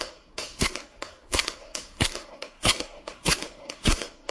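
Airsoft pistol being fired in a steady string, about seven shots at roughly three every two seconds. Each sharp pop is followed by a fainter click.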